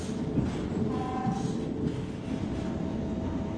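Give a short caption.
Passenger train running along the track, heard from inside the carriage: a steady rumble of wheels on rails.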